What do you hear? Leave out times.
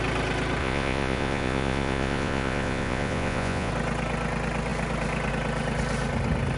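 Iseki TPC15 tracked tractor's three-cylinder diesel engine idling steadily.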